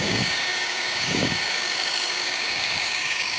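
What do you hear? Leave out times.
Handheld electric drill spinning a small wire brush against a rusty steel wrench to strip the rust.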